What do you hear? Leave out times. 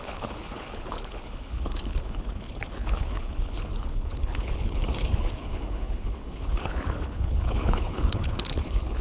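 Kona Process mountain bike riding down a dirt trail.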